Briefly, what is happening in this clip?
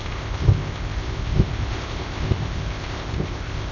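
Heavy rain on a car's roof and windshield, heard from inside the cabin, over a steady low rumble.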